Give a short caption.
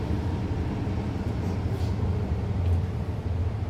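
Cabin noise inside a Nova Bus LFS hybrid-electric city bus: a steady low rumble from the drivetrain and running gear.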